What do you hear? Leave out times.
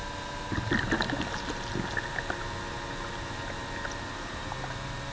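Steady electric whine and hum of an RC model submarine's drive, heard underwater from on board.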